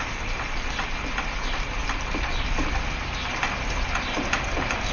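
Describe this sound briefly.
Wire whisk stirring thick milk pudding in a metal pot, making light, irregular ticks as the wires tap and scrape the pot, over faint bubbling as the pudding starts to bubble.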